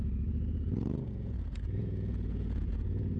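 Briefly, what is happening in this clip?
Adventure motorcycle engine running under way on a dirt track, heard loud and close from on the bike.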